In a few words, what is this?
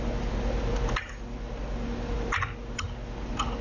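computer clicks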